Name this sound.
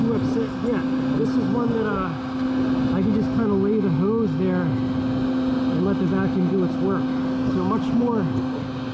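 vacuum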